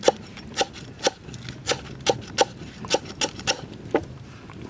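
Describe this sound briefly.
Cleaver slicing lemongrass thinly on a wooden chopping block.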